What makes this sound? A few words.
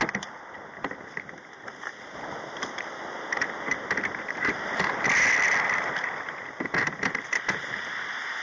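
wind noise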